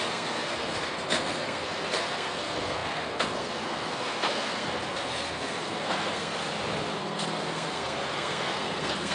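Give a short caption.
Concrete pump pushing concrete through the hose.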